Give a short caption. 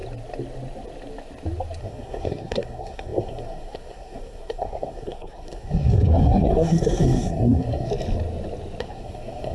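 A scuba diver breathing, heard underwater.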